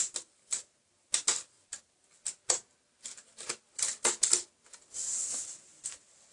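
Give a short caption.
LEGO brick rifle being handled off-camera: a series of sharp, irregular plastic clicks and knocks.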